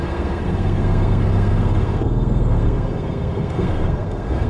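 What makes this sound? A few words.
vehicle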